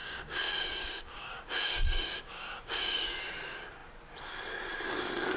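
A person blowing on and slurping hot ramen broth from a metal ladle: several breathy sounds at the lips, the last and longest near the end. There is also a dull thump about one and a half seconds in.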